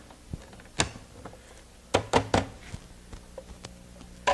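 A countertop food processor's motor cuts off at the very start. Then come a few light knocks and clicks: one about a second in, three close together around the two-second mark, and two near the end.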